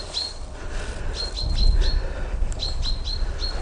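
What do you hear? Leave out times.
Small birds chirping, short high notes repeated in quick runs of three or four, over and over.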